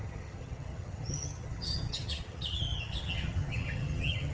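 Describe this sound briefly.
Songbirds singing.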